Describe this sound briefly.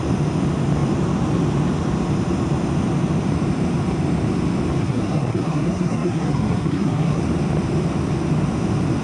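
Cabin noise of a Boeing 747-400 climbing out just after takeoff, heard from a window seat behind the wing: the four jet engines at climb power and the rushing airflow make a steady, loud, deep rumble with no change in level.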